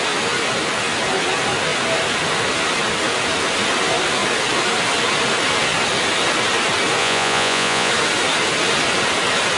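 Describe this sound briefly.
Heavy rain falling, a steady even hiss with no let-up.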